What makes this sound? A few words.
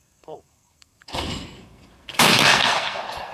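shotgun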